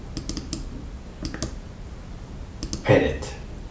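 Computer mouse clicking: several sharp clicks, mostly in quick pairs like double-clicks, during the first three seconds.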